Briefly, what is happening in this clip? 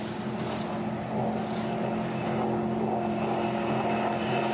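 Waterski racing boats' engines running at high revs as the boats speed past, the engine note rising and falling in pitch.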